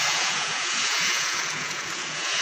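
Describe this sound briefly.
Dosa batter sizzling on a hot tawa as it is poured and spread round with a ladle: a steady hiss that swells louder a few times.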